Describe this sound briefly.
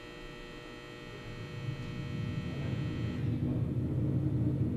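Layered steady drone.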